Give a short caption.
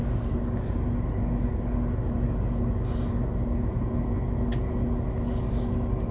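Steady low hum inside a car cabin.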